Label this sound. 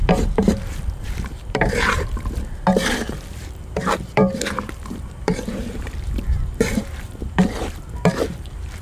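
stirring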